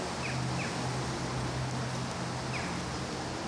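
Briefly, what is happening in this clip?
Birds chirping with short, scattered calls over a steady low hum of outdoor background noise.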